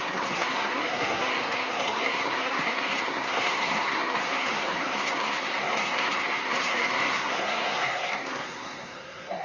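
Diesel-hauled passenger train rushing past at speed, its wheels clattering over the rail joints under a steady high whine. The noise falls away about eight seconds in as the last coach passes. A level-crossing alarm keeps up its alternating two-note warning, heard plainly once the train has gone.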